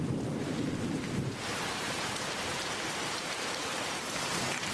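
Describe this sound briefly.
A faint sizzle of golibaje deep-frying in oil.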